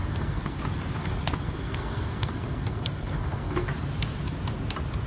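Kebab flatbread frying in hot oil, giving scattered sharp crackles and pops, over a steady low rumble of road traffic.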